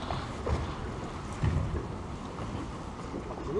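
Low, uneven wind rumble on the microphone aboard a small boat, swelling a little under two seconds in, with a brief voice near the end.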